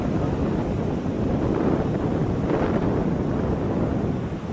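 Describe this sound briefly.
Loud, steady rushing noise with no pitch, swelling and dipping slightly now and then.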